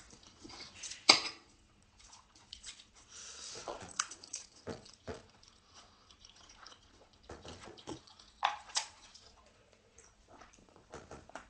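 A fork clinking and scraping on a plate in scattered sharp clicks, the loudest about a second in, with chewing between them.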